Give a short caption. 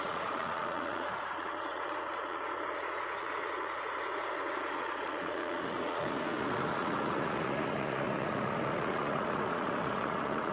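A Cat 3126 diesel engine in a 2004 Ford F650 service truck idling steadily.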